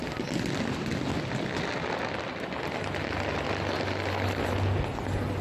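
Fireworks bursting and crackling, a dense run of sharp pops thickest in the first couple of seconds. From about three seconds in, a steady low hum joins them.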